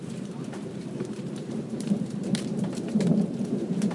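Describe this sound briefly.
Light rain falling.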